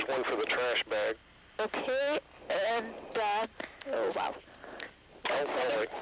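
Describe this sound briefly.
Crew speech over the shuttle's intercom and radio loop, unclear and muffled.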